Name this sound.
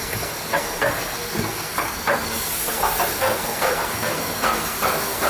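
chisel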